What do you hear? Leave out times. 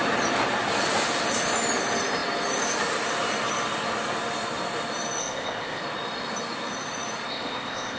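MBTA commuter rail train of bilevel coaches rolling past.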